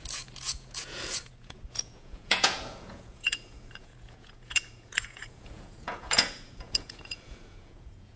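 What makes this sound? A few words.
ratchet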